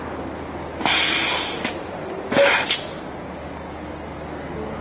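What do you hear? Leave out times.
Compressed air hissing in short bursts from the exhaust ports of a double-solenoid 5-way 2-position NAMUR valve as its manual override is pressed and the pneumatic actuator shifts, the exhaust passing through a newly fitted flow control.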